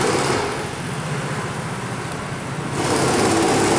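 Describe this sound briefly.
Small petrol engines of children's go-karts running on a kart track.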